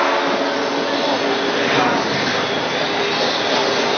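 Steady hubbub of a crowd of people talking and moving about in a busy hall, with a brief pitched sound rising above it at the start.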